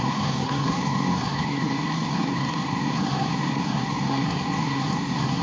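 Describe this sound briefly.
Stanley Fatmax 6-litre 8-bar silent air compressor running steadily while it inflates a skid steer tire through an inflator gauge. Its hum holds an even pitch.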